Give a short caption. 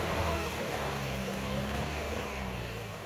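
The engine of a lifted 4x4 SUV working as it crawls up a steep rock ledge.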